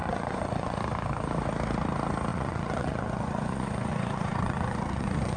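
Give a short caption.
Air ambulance helicopter approaching to land, its rotor and engine noise steady and getting gradually louder as it closes in.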